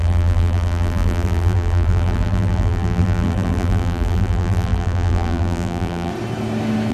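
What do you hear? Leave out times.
Diesel engines of an asphalt paver and the dump truck feeding it running steadily during street paving.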